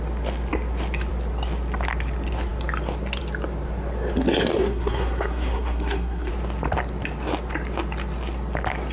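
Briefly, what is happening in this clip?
Close-miked biting and chewing of watermelon chunks.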